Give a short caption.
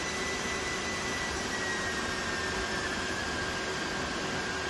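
Rack-mounted server's cooling fans running at a steady rush with a few whining tones.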